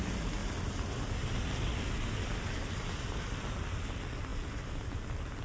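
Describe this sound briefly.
Steady rain falling, with many close raindrop ticks over an even hiss.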